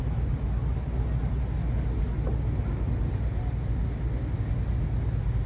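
Steady low engine drone of a moving passenger boat, under a constant rush of water and wind noise.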